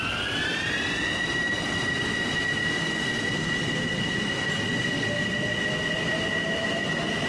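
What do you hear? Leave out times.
Bombardier M7A electric multiple unit pulling away.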